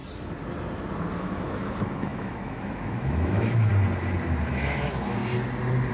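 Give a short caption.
Power window of a Kia Rio operated from the door switch: a click.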